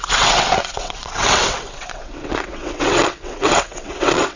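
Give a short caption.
Close-up crunching and chewing of mouthfuls of frozen blue crushed ice.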